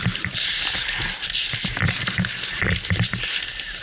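Hockey skates scraping and carving on outdoor ice, with a longer scraping hiss about a second in, mixed with sharp clicks and knocks of hockey sticks and puck.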